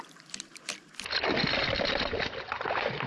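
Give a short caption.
Water splashing around a fishing kayak.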